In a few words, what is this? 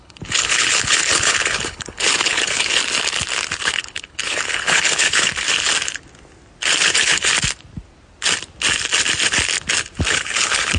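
rattling call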